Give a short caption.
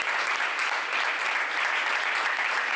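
An audience applauding.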